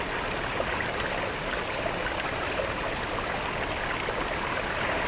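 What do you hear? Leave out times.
Garden fountain water splashing and trickling steadily.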